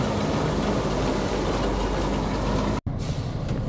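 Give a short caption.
Heavy diesel machinery running steadily, its low engine hum under a loud rushing noise.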